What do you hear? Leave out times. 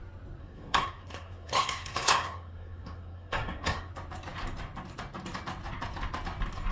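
New carpet being set onto the tack strip along a wall with a knee kicker and a hand tucking tool: a run of quick clicks and taps.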